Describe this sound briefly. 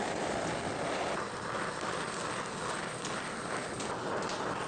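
Crackling and sizzling of chicken roasting over a wood fire.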